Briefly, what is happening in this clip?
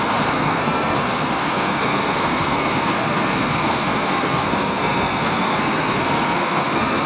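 Small waterfall pouring over granite boulders into a rock pool: a steady, loud rush of falling water.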